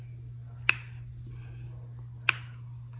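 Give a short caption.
A large paper drink cup set down on a wooden board with one thump.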